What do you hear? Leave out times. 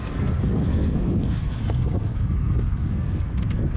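Steady wind rumbling on the microphone over water noise around a small boat at sea.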